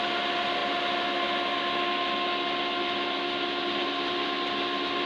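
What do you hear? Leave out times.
Belt-driven grinding mill (chakki) running on the belt drive of a 22 HP black diesel 'kala engine', giving a loud, steady machine noise: a constant hum-whine under a dense grinding rush that does not change.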